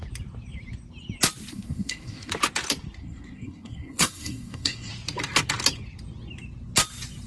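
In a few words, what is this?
air rifle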